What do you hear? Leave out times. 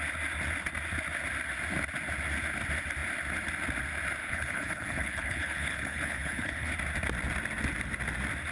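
Skis sliding over packed snow with wind rushing over the camera's microphone as a skier runs downhill.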